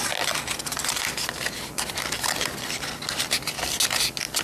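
Paper leaflets and the cardboard box being handled: irregular rustling with small clicks and taps, the sharpest tap about a second in.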